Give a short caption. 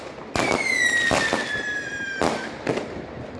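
Fireworks going off in a rapid run of sharp bangs and cracks.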